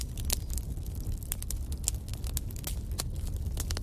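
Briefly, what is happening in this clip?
Wood fire in a fireplace crackling.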